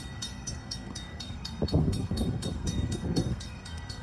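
Railroad grade-crossing bell ringing in quick even strokes, about four a second, over the low rumble of an approaching freight train. The rumble swells for a couple of seconds near the middle.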